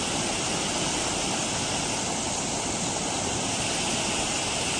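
Muddy floodwater rushing steadily over a low causeway, churning into white water as it spills down the step.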